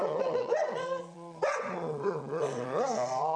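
Dog howling along to a tune in wavering yowls that slide up and down in pitch. Under it a low note is held steadily, dropping a step about one and a half seconds in, as a person sings along.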